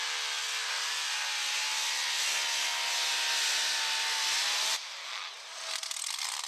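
Super modified two-wheel-drive pulling truck's engine running hard at full throttle under load, then cut off suddenly about five seconds in as the pull ends. A quieter, crackling sound follows.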